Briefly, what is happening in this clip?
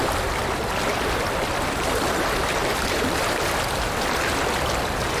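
A steady rushing sound like flowing water, swelling slightly now and then, with no distinct strikes or tones.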